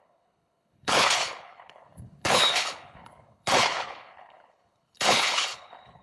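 Five single pistol shots fired at a slow, even pace, about one every second and a quarter, each echoing off the range. After two of them comes a short ringing tone, as from a hit steel plate target.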